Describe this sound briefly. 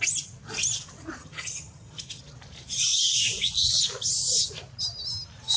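Young long-tailed macaques squealing and screaming. First comes a run of short, high squeals.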